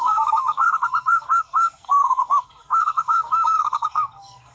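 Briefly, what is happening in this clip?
Several zebra doves (perkutut) cooing.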